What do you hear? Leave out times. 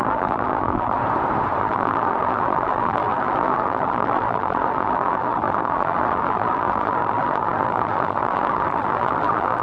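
Heavy tropical downpour falling steadily onto floodwater, a dense, even hiss.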